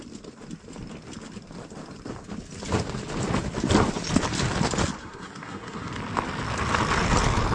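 Mountain bike rolling over a rough dirt-and-rock trail: tyre crunch and a rattling clatter of small knocks, getting louder about two and a half seconds in.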